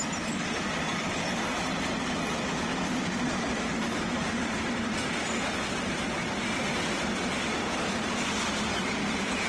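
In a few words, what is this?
freight train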